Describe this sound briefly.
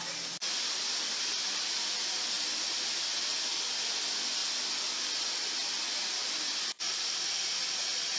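A steady, even hiss that starts and stops abruptly.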